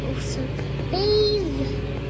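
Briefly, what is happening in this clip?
Tractor engine running steadily, heard from inside the cab.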